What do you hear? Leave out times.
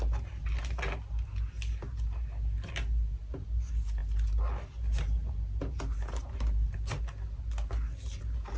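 Plastic binder pocket sleeves crinkling and rustling as the pages of a photocard binder are turned and handled, with irregular soft clicks and taps, over a low steady hum.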